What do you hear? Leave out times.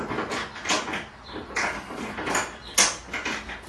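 Thin metal fender shims being stacked and slid into place at the upper rear mounting bolt of a 1968 Pontiac Firebird's front fender: irregular light clicks and scrapes of metal on metal.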